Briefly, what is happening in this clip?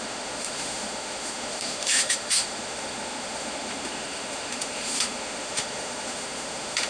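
Kitchen knife knocking and scraping against a wooden cutting board as a horse mackerel is filleted: scattered sharp clicks, a few in quick clusters.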